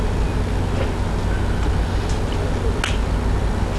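A single sharp click about three seconds in, over a steady low rumble.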